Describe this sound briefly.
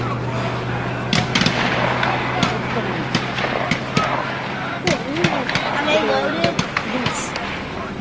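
Rifle fire on a shooting range: a dozen or so sharp shots at irregular intervals, some close together, over a steady low hum.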